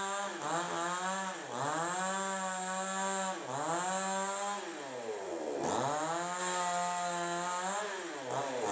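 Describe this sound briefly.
Two-stroke chainsaw cutting through a tree trunk. The engine pitch dips again and again as the chain bogs in the wood.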